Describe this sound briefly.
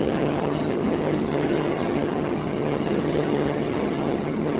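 New York City subway train moving through an underground station.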